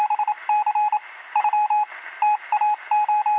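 Morse code: a single steady beep tone keyed on and off in short and longer pulses, over a thin band of hiss like a radio signal, cutting off suddenly at the end.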